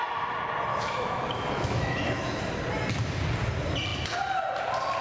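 A volleyball being struck during a rally, several sharp hits over a few seconds, with players' voices calling, echoing in a large gymnasium.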